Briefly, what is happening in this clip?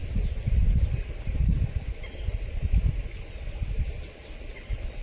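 Insects, crickets or similar, chirring steadily in two high-pitched tones beside a flooded river.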